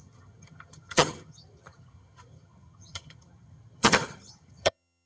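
Two loud smacks of a plastic water bottle being swung and hitting, about a second in and again about four seconds in, with a short sharp knock just before the sound cuts off suddenly.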